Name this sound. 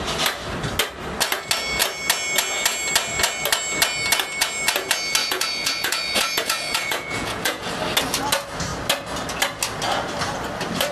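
hammer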